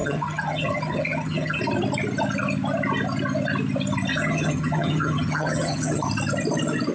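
Water trickling and bubbling, with a low steady hum and a thin high-pitched whine that breaks off for about a second midway.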